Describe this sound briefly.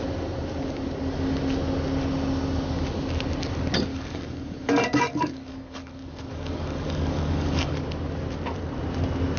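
A large engine running steadily at an even pitch.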